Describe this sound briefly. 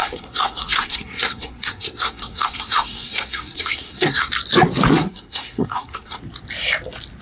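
Close-miked eating of pork noodle soup: chewing and wet mouth sounds with many small clicks, and a few louder slurps and bites.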